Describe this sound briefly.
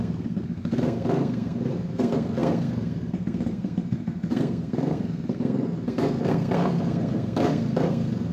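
Yamaha Vixion 150 cc single-cylinder four-stroke engine running through a short Proliner aftermarket silencer, loud and harsh on the ears.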